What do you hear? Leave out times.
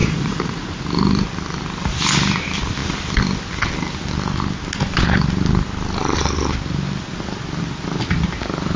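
Domestic cat purring softly and steadily while being petted, with a few sharp clicks and brief rustles now and then.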